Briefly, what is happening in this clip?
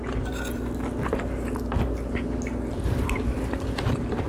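Close mouth sounds of chewing, with a metal spoon clicking and scraping against a ceramic plate of grits.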